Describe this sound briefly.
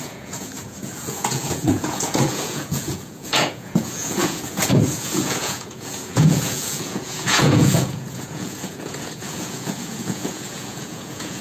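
A cardboard carton being cut open and unpacked: cardboard scraping and flaps rustling, plastic-wrapped bundles of matchboxes rustling as they are lifted out and knocking onto a wooden table as they are stacked.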